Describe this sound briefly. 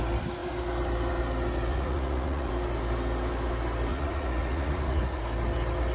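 Heavy diesel machinery of an excavator and dump truck running steadily: a deep rumble with a held mid-pitched hum, and a few faint clicks.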